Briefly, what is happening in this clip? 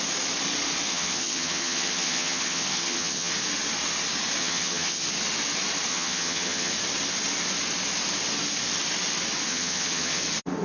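Automotive paint spray gun hissing steadily with compressed air as a coat of colour is sprayed on.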